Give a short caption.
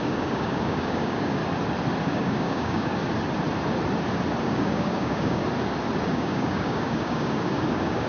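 Floodwater rushing fast over a street: a steady, unbroken noise of flowing water.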